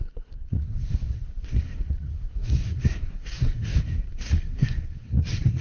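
A low, dense throbbing pulse like an amplified heartbeat, with short hissing sounds over it. The hisses start about a second in and come roughly every half second from about three seconds in.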